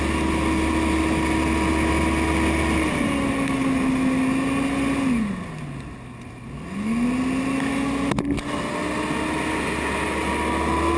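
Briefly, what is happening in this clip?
Small motorboat's engine running steadily under way.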